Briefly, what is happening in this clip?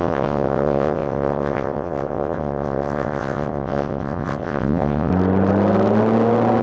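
2012 Arctic Cat F1100 Turbo snowmobile's turbocharged four-stroke three-cylinder engine under way, its pitch rising and falling with the throttle.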